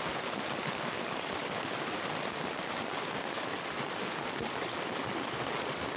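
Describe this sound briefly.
Rain falling steadily, a dense even hiss of drops.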